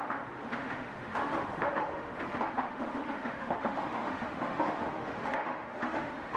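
A continuous rumble with irregular clattering knocks throughout, the sound of traffic crossing a bridge.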